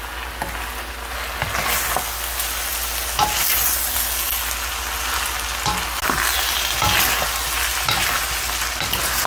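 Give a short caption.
Chicken, water spinach and green peppers sizzling in a frying pan as they are stir-fried. A wooden spatula stirs them and taps and scrapes against the pan in irregular sharp knocks.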